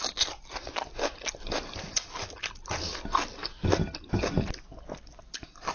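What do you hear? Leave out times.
Close-miked eating sounds: food being bitten and chewed with dense, crisp crunching and crackling.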